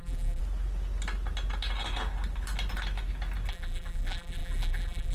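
Light metallic clicks and clinks, scattered and irregular, as bolts are fitted by hand into an aluminum awning mounting bracket, over a low steady hum.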